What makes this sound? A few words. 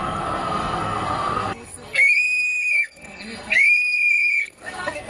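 whistle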